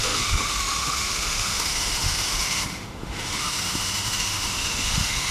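Electric motor and gears of a remote-control rock-crawler truck whining steadily as it drives, cutting out briefly about three seconds in and then picking up again.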